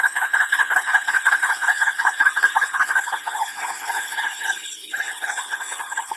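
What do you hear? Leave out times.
Rapid pulsed trilling calls from an animal in the night.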